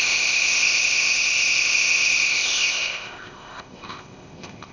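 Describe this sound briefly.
Small battery-powered electric motor of a homemade toy car running with a high-pitched whine, switched on and off in short bursts, its pitch rising and falling.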